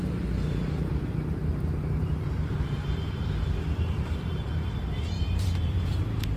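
Steady low outdoor rumble, with faint high chirping tones in the middle and a few short sharp clicks near the end.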